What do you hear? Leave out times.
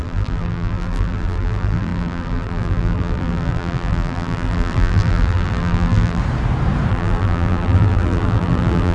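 Street traffic on a town road, with cars driving past.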